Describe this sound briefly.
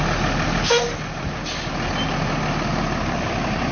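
International DT466 7.6-litre inline-six turbo diesel of a truck running steadily.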